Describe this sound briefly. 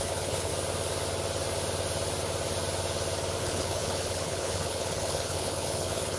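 Engine-driven portable pressure washer running steadily, its engine drone under the hiss of the high-pressure water jet striking the riveted steel plate of a locomotive boiler.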